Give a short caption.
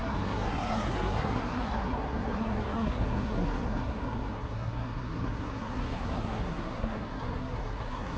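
Road traffic on a city street.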